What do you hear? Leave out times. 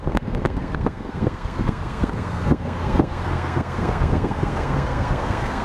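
Strong gusty wind buffeting the microphone, a heavy low rumble broken by rapid irregular thumps, with road traffic mixed in.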